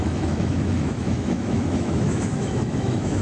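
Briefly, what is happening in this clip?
Freight train passing close by: diesel locomotives and a long string of boxcars and double-stacked container cars rolling on steel wheels over the rails, a steady, loud rumble.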